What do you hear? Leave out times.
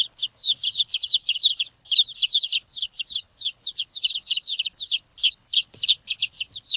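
Baby chicks peeping.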